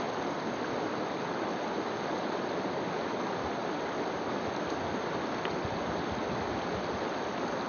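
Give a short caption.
Rocky river running over rapids: a steady rush of water.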